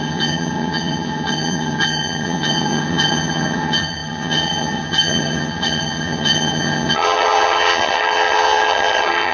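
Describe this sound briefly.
Union Pacific EMD E9 diesel passenger locomotive approaching.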